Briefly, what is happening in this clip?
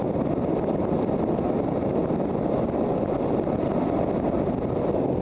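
Loud, steady wind noise on a helmet camera's microphone from riding an electric motorcycle at road speed. It is an even rushing that covers any motor sound.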